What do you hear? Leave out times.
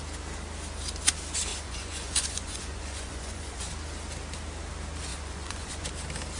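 A paper banknote being folded and creased by hand: faint, irregular crinkles and sharp crackles of the note's paper, over a steady low hum.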